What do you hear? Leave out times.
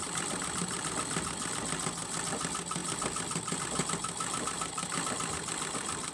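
Sewing machine starting suddenly and running steadily at speed, stitching through a quilt.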